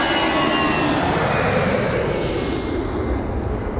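Jet engines of a McDonnell Douglas MD-81 on its takeoff run: a loud, steady roar with a high whine on top. The whine fades about halfway through and the roar falls off near the end.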